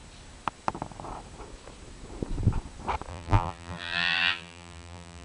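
Short bird calls from a wild turkey and a blue-and-gold macaw: a brief harsh call near the start, several sharp clicking notes, and a half-second ringing call about four seconds in.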